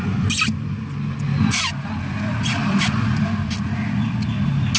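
Steady low rumble like road traffic, with about six short, sharp high-pitched sounds scattered through it.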